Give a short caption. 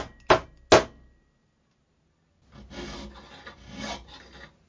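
Five sharp knocks in quick succession.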